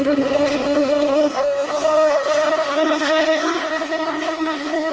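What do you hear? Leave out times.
The twin brushless outrunner motors of a large RC speedboat whine at high speed.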